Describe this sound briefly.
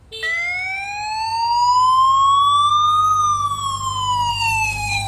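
Siren of a passing escort motorcycle.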